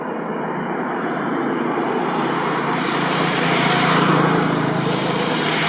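Engine noise of a passing motor vehicle, swelling steadily louder and loudest about four and again about five and a half seconds in.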